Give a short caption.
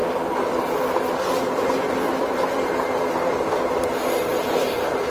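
Rad Power RadMini electric fat-tire folding bike rolling at a slow, even pace on asphalt: a steady hum from the rear hub motor and fat tyres over the rushing noise of the ride.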